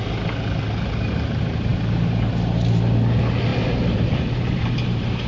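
A motor vehicle engine running steadily, a low even hum that grows slightly louder partway through.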